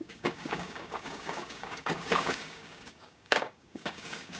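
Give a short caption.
Packaging being handled: irregular crinkling and crackling of wrapping and cardboard.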